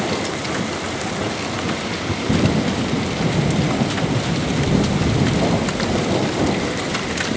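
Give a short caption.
Thunder after a nearby lightning flash.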